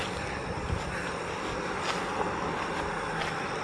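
Road traffic: a steady low hum of a vehicle engine.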